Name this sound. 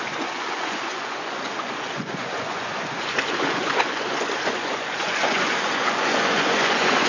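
waves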